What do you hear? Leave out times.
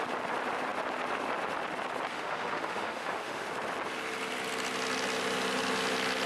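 Motorboat under way: its engine runs steadily beneath a loud rush of wind and water.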